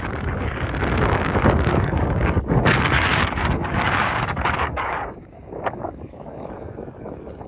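Wind buffeting the phone's microphone, a loud, rumbling rush that eases off about four and a half seconds in.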